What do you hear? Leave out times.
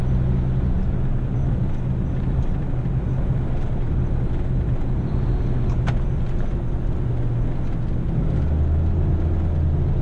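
Heavy rigid truck's diesel engine running under way, heard from inside the cab with road noise; the engine note shifts in pitch several times as road speed changes.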